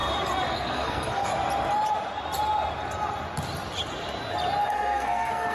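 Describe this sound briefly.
Indoor volleyball rally in a large hall.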